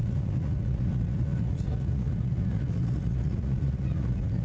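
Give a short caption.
Steady low rumble of a Boeing 737's jet engines and rushing air, heard inside the passenger cabin during takeoff.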